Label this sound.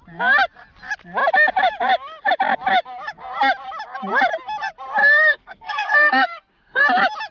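goose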